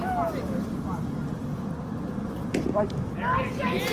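A single sharp crack at home plate about three-quarters of the way through, from a pitched baseball meeting the bat or the catcher's glove, over faint spectators' voices.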